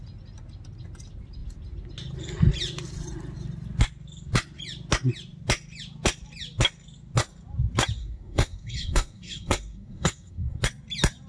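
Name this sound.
hammer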